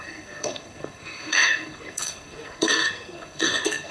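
Metal cutlery clinking and scraping against ceramic plates during a meal: about half a dozen short sharp clinks, the loudest about one and a half seconds in.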